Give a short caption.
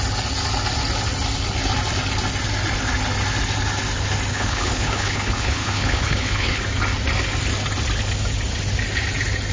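Water trickling and running in an indoor atrium's rock stream and waterfall feature, over a steady low hum.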